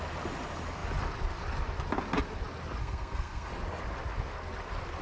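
Wind buffeting the microphone over the wash of the sea, with two sharp clicks a little after one and a half seconds in from tackle being handled while a minnow lure is clipped on.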